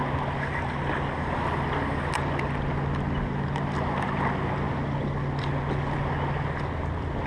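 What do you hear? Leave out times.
Steady low hum of a bass boat's electric trolling motor, with wind noise on the microphone.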